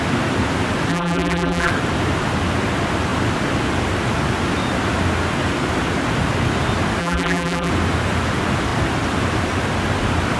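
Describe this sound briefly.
Steady rushing noise that holds at one level throughout.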